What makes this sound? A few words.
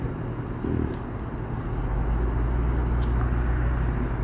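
vehicle engine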